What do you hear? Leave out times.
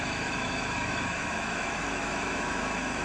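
Milling machine running steadily with a steady motor hum while a centre drill spots a bolt hole in a metal axle bearing flange.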